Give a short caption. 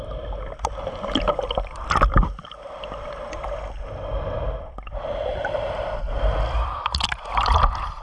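Sea water sloshing and gurgling around a camera held at and just below the surface in shallow surf, heard muffled with a steady hum underneath.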